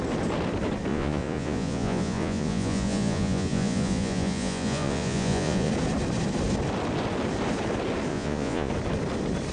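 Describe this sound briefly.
A DEMU train running at speed, heard from inside the coach: a steady, loud rumble of wheels on the rails.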